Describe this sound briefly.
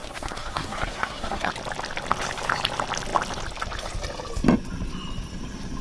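Fish curry bubbling at a boil in a pan, a dense crackle of small pops.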